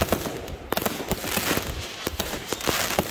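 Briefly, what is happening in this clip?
Consumer aerial fireworks going off in a rapid, unbroken barrage of bangs and crackling.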